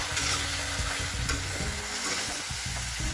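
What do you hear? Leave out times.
Onions and chicken pieces frying in hot oil in a steel kadai, sizzling as they are stirred with a spatula.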